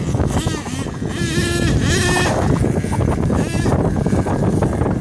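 Nitro engine of an HPI Savage XL radio-controlled monster truck revving up and down in quick rising and falling whines as it is driven over dirt and rocks, over a steady low rush.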